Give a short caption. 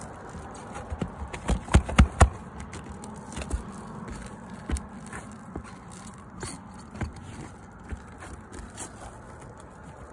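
Hammer driving roofing nails into the base of a new lead pipe-jack flashing.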